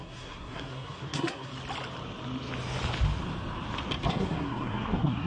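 Handling noise in a small fishing boat: clicks and scrapes of unhooking and handling a fish, with a few dull thumps against the deck about halfway through and near the end, over a steady low hum.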